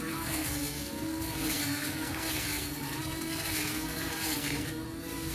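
Cordless battery-powered electric grass trimmer running while cutting grass: a steady motor whine whose pitch wavers slightly as the head meets the grass, over the hiss of the spinning cutter.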